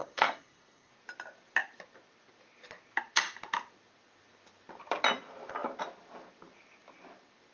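Disassembled lens barrel sections and metal rings clinking and knocking as they are handled and set down on a bench: a scattered series of sharp knocks, the loudest near the middle.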